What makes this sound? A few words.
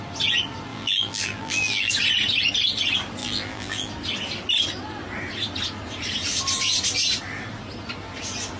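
birds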